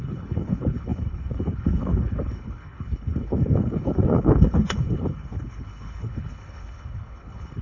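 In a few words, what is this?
golf club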